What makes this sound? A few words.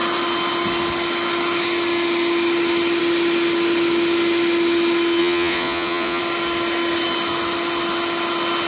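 air blower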